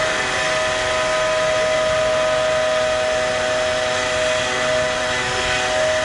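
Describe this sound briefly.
Small hobby-built hovercraft's electric fan motors running with a steady whir.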